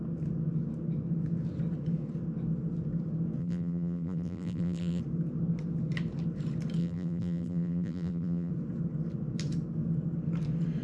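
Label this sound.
drone parts handling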